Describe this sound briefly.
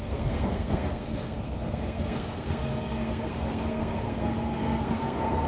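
Cabin noise inside a moving SMRT C151 metro train.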